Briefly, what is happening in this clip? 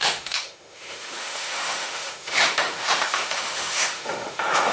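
Handling noise: rustling and clattering broken by irregular sharp knocks and clicks.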